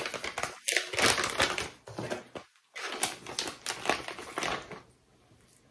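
Plastic zip-top bag crinkling and rustling as gloved hands in thin plastic gloves open it and reach inside. The crinkling stops about five seconds in.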